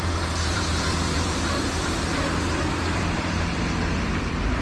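Heavy goods lorry pulling uphill close by, its diesel engine running with a steady low hum under continuous road noise.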